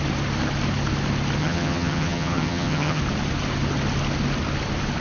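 Small boat under way on a Torqeedo 1003 electric outboard: a steady low hum over the constant rush and splash of water along the hull.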